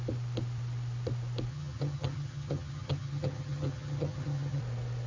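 A steady low electrical hum with faint light ticks of a pen on a writing tablet, about three a second, as an equation is handwritten.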